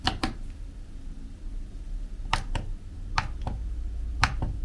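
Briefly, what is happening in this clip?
Button presses on a Daikin air-conditioner wall controller.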